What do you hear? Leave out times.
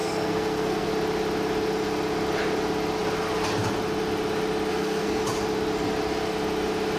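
2018 Doosan Puma 2600 CNC lathe running with a steady hum at an even level, with a few short clicks as the tool turret indexes.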